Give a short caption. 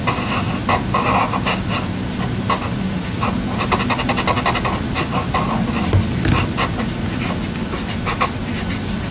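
Black paper-wrapped grease pencil scratching across paper in short, irregular strokes while drawing lines.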